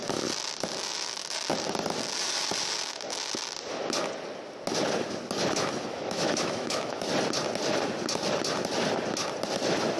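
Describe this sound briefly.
Nuclear Shockwave 600-shot compound firework cake firing a rapid, dense barrage of shots and aerial bursts.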